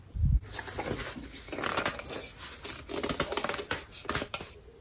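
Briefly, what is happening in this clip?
A single knock of a glass jam jar with a screw-on metal lid.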